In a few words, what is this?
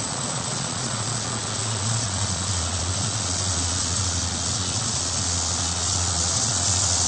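insects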